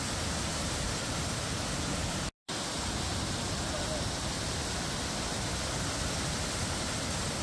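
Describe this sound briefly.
Large glacier-meltwater waterfall rushing down rocky tiers, heard close to its base as a loud, steady wash of falling water.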